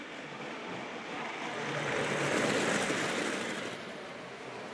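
Prewar Lionel Zephyr chrome streamliner model train running on O gauge three-rail track, its wheels rumbling louder as it comes close, peaking about halfway through and dropping back near the end.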